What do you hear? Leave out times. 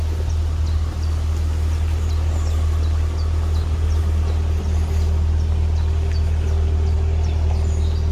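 A motor launch's engine running steadily with a deep low hum.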